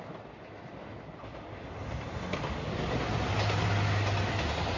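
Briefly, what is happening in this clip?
JR Shikoku 2700 series diesel express multiple unit approaching and running past, its diesel engines giving a steady low drone, with a few wheel clacks over rail joints.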